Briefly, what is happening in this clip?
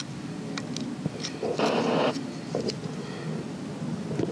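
Knife tip faintly scraping and ticking against a fidget spinner's metal ball bearing, its ball cage melted away, as the balls are pushed around the race to force the bearing to break free.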